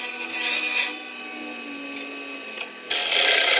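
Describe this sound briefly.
Turning gouge cutting a spinning eucalyptus burl bowl blank on a wood lathe.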